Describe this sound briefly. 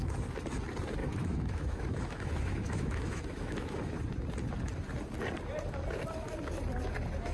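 Outdoor background chatter of a crowd of people talking in the distance.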